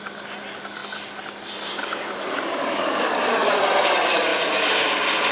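Radio-controlled model jet's turbine engine heard in flight, a rushing jet noise that grows steadily louder from about one and a half seconds in as the plane comes closer.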